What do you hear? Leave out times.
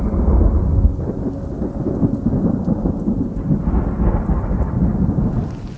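Rolling thunder over rain.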